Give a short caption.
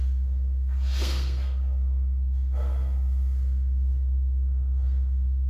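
A man breathing hard from bodyweight floor exercise, with a few audible exhales.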